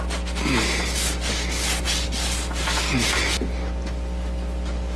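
Paintbrush scrubbing red acrylic paint onto canvas: a scratchy rubbing in repeated strokes that stops a little after halfway through, over a low steady hum.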